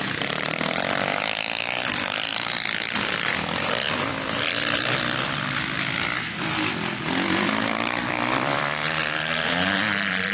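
Motocross dirt bike engines revving hard and easing off as the bikes race through a turn. The pitch climbs and drops with each throttle change.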